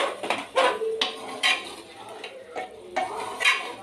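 A spoon stirring and scraping thick frying masala with pieces of mutton liver around an aluminium pressure cooker, in irregular strokes about two a second.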